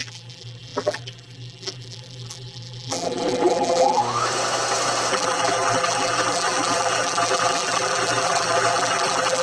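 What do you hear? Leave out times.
A Bridgeport milling machine's spindle runs with a steady hum and a few light clicks.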